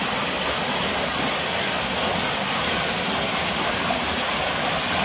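Steady, even rainforest background hiss, strongest in the high range, with a brief dropout near the end.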